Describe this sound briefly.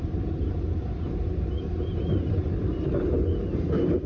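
T1 subway train running through a tunnel, heard from inside at the front.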